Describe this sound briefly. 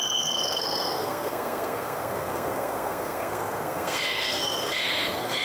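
Spring woodland ambience.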